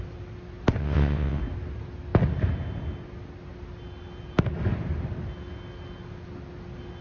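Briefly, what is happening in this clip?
Aerial firework shells bursting.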